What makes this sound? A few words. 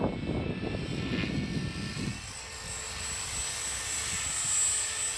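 RC helicopter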